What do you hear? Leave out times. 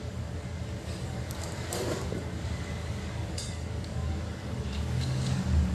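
Short metallic clicks, clinks and taps of a refrigerant gauge hose and its brass fittings being handled and connected at a freezer compressor's service pipe, scattered over a steady low hum.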